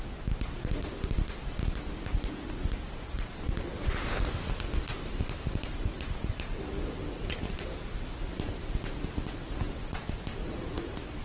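Close-miked handling of a makeup brush in front of a microphone: many small, irregular clicks with soft low thumps, and a brief soft swish about four seconds in.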